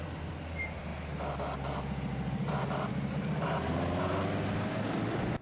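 Engine of a camera vehicle following a racing cyclist, with a steady hum and wind noise; the engine pitch rises briefly as it accelerates. The sound cuts out for a moment near the end.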